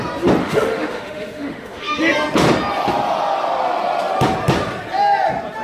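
A wrestling ring's mat takes heavy slams from wrestlers' bodies: a sharp impact right at the start, another about halfway through, and two in quick succession a little later. Spectators shout and call out between and over the impacts.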